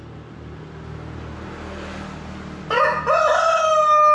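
Brahma rooster crowing, starting about three seconds in: two short notes, then one long, steady held note. A low steady background hum comes before it.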